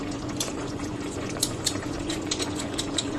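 Cornflour-thickened sauce with vegetables simmering in a wok, bubbles popping in irregular short clicks over a steady low hum.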